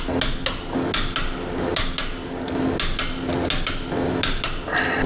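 Torque wrench clicking as the flywheel bolts are tightened to 72 newton metres: sharp metallic clicks, often in quick pairs, roughly one pair a second.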